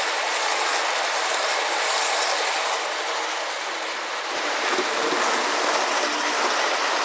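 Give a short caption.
HO-scale model passenger train running along the layout's track.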